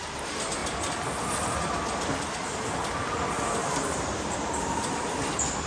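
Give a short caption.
Electric go-kart running flat out: the motor's whine rises and falls in pitch with speed, and the tyres squeal now and then through the corners, over a steady rush of rolling and wind noise.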